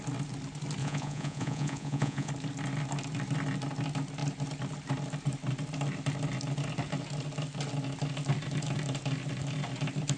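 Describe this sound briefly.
Rain falling steadily, a dense patter of drops, with a steady low hum underneath.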